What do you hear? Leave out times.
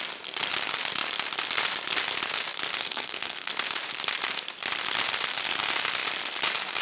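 Poker Face (DM705) fireworks fountain burning.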